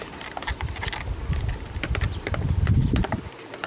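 Foil-lined snack pouch crinkling and clicking as it is pulled open by hand, with a low rumble from handling through the middle.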